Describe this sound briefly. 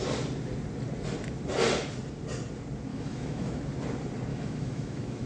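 Steady low hum of restaurant background noise, with a few brief hissing sounds on top.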